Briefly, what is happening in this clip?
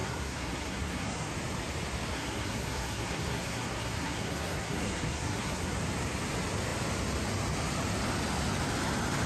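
Alpine mountain torrent rushing steadily, with water pouring over a concrete weir.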